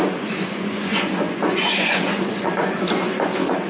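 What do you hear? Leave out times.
Metal spoon stirring and scraping a thick gram-flour, semolina and yogurt batter in a glass bowl, with irregular clinks of the spoon against the glass.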